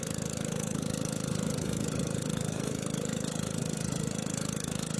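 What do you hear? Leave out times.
Briggs & Stratton Intek 190 small engine running steadily, driving a Pacer water pump that has just been rebuilt.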